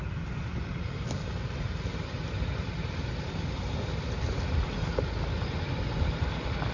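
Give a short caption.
Land Rover Discovery 3 engine running at a slow crawl over a rocky off-road track, a steady low rumble.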